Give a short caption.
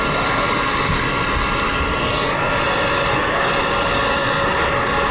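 Handheld electric heat gun blowing a steady hiss of hot air as it shrinks window tint film to fit a car's rear windshield.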